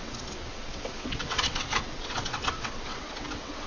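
Computer keyboard keys being typed: a single keystroke at the start, then a quick run of clattering keystrokes from about one and a half seconds in until nearly three seconds.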